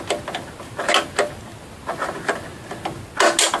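Needle-nose pliers clicking against the new on/off switch's locking nut as it is tightened on a Shopsmith Mark V. Irregular sharp ticks, with a louder cluster of clicks near the end.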